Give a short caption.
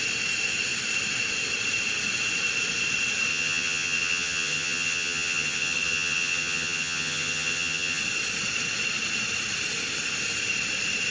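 F-15E Strike Eagle jet engines running at low power on the flight line as the jet taxis, a steady high whine with a rushing noise beneath.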